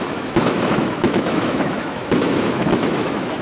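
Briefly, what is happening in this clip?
Fireworks display.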